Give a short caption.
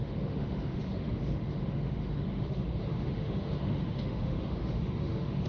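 Cabin sound of an Airbus A320 taxiing: a steady low rumble from its CFM56-5A1 engines at idle, with no build-up of thrust.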